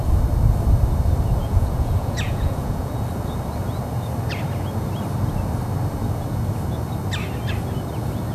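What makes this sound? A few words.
birds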